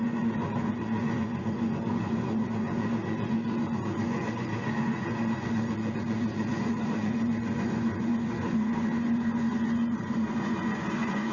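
Model train running on the layout: a steady engine-like drone with a constant hum over the rumble of the cars rolling on the track.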